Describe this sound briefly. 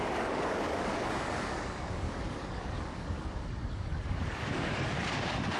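Wind rumbling on the microphone.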